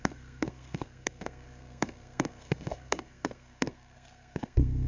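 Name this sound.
motor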